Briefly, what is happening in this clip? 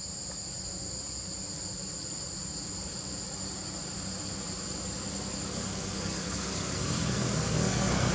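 Steady high-pitched insect chorus droning in two even tones.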